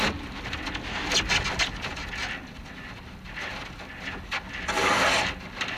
A. Juozapavičiaus pr., Kaunas, Lithuania - Two flagpoles
Contact microphone recording of two flagpoles standing next to each other. Four microphones were attached to the cables that are holding the flags, that are highly transmissive of every tiny movement of the flag. Changing direction and strength of the wind results in a vast variety of micro movements, resulting in a jagged and ever-changing soundscape. Recorded using ZOOM H5.